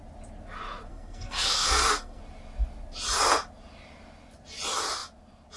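Someone eating cup noodles: a series of short, breathy slurps, about one every second and a half, the loudest around one and a half and three seconds in.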